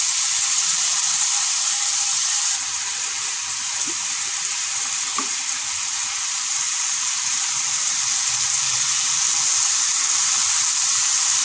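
Strips of stiff flour dough deep-frying in hot oil, a steady bubbling sizzle that dips slightly about two and a half seconds in.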